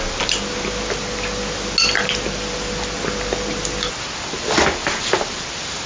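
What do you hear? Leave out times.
Metal spoon clinking against white ceramic bowls while eating porridge, with chewing: about five sharp clinks, one of them ringing briefly.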